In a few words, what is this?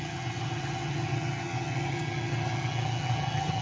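electric motor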